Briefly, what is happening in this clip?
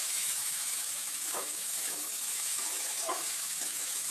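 Chopped snake gourd and scrambled egg sizzling in a metal wok while a spatula stirs the mixture. Over the steady sizzle.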